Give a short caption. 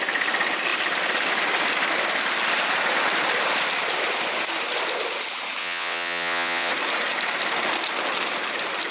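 Miniature live-steam locomotive hissing steam.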